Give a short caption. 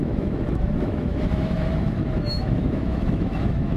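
Caterpillar crawler bulldozer's diesel engine running steadily under load as its blade pushes soil and brush, with the clatter of its steel tracks.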